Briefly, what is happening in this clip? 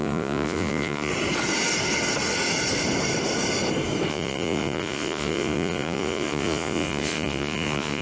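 Replica Stephenson's Rocket steam locomotive running along the track, heard from its tender: a steady clatter of wheels and running gear on the rails.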